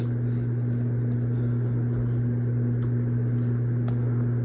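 A steady low hum, with a few faint scattered clicks.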